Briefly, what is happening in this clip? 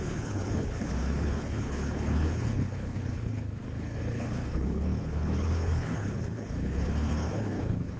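Yamaha Kodiak 450 ATV's single-cylinder four-stroke engine running under throttle, its pitch rising and falling again and again as the quad is ridden and slid across ice and snow.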